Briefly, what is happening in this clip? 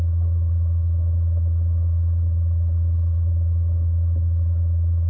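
Motorboat engine running at a steady cruising speed: a loud, unchanging low drone. The wake's water hiss sits faintly underneath.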